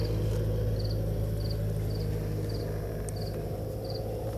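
Crickets chirping outdoors, short high triple-pulsed chirps repeating at a steady pace a little faster than once a second, over a steady low machine hum.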